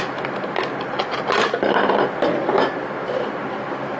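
Knife blade cutting through a thin plastic one-litre bottle, the plastic giving a series of sharp crackles and clicks over the first three seconds, loudest about one and a half seconds in.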